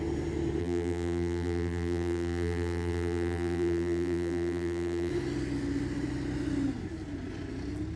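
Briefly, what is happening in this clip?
Diesel engine of a Manitou MLT741-120 LSU telehandler running and revving up and down again and again as it works the loader arm and drives while loading manure, with a steady low engine drone underneath.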